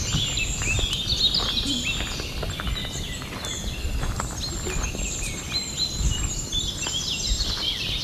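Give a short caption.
Small birds singing and chirping, many at once, in a dense chorus of short trills and calls.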